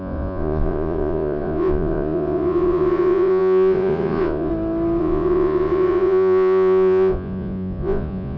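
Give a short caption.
Porsche 718 Cayman GT4 RS's naturally aspirated 4.0-litre flat-six heard from inside the cabin, revving hard at full throttle in about five long pulls that rise slowly in pitch. The pulls are broken by quick gear changes of its PDK gearbox and by lifts off the throttle, where it falls quieter.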